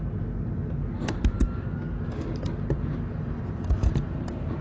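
Computer keyboard clicks and taps in irregular groups: a few about one and a half seconds in, lighter ones around two and a half seconds, and a louder close group near four seconds, over a steady low background hum.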